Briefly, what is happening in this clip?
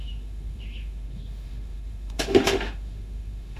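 Handling sounds at an outdoor electrical disconnect box while a ground wire is fitted.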